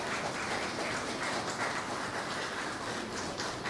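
Audience applauding, a steady clapping of many hands.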